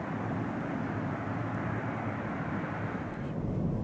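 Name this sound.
car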